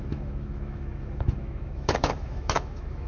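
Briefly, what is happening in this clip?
Battle-reenactment gunfire in short rapid bursts over a continuous low engine drone.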